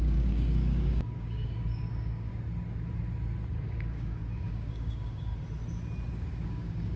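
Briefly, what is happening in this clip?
Street traffic noise: a continuous low rumble of cars and other road vehicles.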